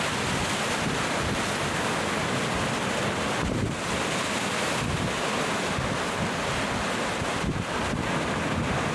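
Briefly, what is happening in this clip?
Rough sea surf breaking and rushing against a rocky shore in a steady roar. Gusty wind buffets the microphone with occasional low thumps.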